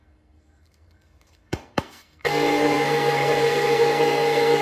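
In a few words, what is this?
orbital sander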